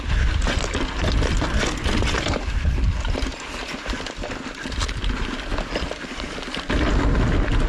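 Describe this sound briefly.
Mountain bike riding on a dirt trail: wind rumbling on the microphone with tyre and trail noise and a few rattles.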